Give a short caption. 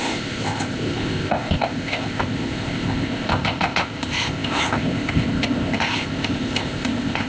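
A metal spatula stirring and scraping wet spice paste in a nonstick frying pan.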